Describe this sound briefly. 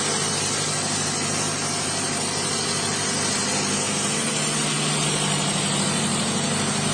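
Diesel generator set running steadily, a constant engine hum with little change in pitch.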